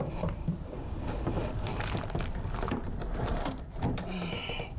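A nail being pulled out of a wooden shipping crate: a string of scrapes, knocks and creaks of wood and metal, with a short high-pitched squeal about four seconds in.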